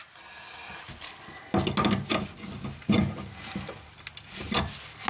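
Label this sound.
toilet flush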